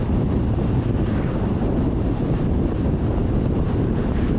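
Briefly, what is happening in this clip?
Steady wind and road noise from a car driving at highway speed, a low rumble of tyres on asphalt with wind buffeting the microphone.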